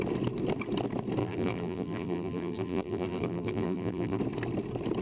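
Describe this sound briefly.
Wheelchair rolling over a dirt road: a steady, loud rumble with constant small knocks and rattles, picked up through a camera mounted low on the chair.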